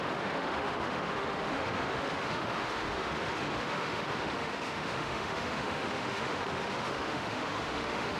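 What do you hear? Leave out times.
Heavy rain falling steadily: an even, constant hiss of downpour on the ground and grass.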